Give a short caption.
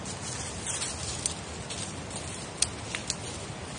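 Dry twigs and dead leaf litter crackling as a person steps through and pulls at dead brush, with a dozen or so sharp, irregular snaps.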